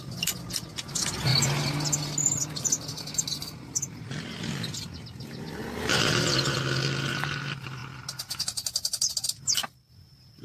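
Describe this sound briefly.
Wooden boards knocking and clicking against a tabletop as they are handled and fitted together into a small box.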